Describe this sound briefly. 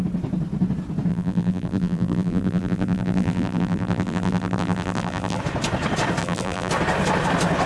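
A Great Western Churchward 43xx-class 2-6-0 mogul steam locomotive working a passenger train, its exhaust and running gear rumbling and growing steadily louder as it draws near and passes.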